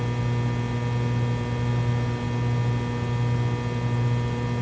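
Steady low electrical hum with faint, steady higher tones above it, unchanging throughout; no other sound.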